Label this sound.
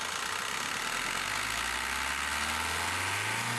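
diesel engine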